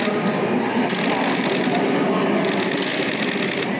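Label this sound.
camera shutter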